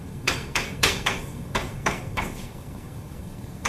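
Chalk strokes on a blackboard: about eight short, sharp taps and scrapes at an irregular pace, bunched in the first two and a half seconds, with one more near the end.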